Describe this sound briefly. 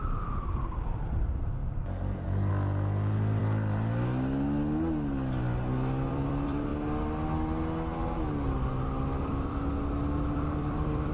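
Bajaj Pulsar 150's single-cylinder air-cooled engine accelerating hard through the gears, its pitch climbing and dropping back at each of three upshifts, with wind rush on the microphone. Before it a motorcycle engine note falls as it slows; after a gap, another falling engine note.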